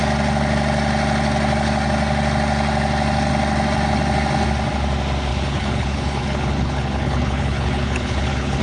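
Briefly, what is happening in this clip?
Diesel engine of heavy road-building machinery running steadily.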